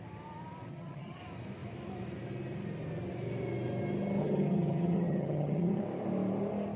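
An old car's engine running through a freshly fitted aftermarket stainless racing muffler, revved so the deep, bassy exhaust note builds steadily louder over the first four or five seconds and then holds.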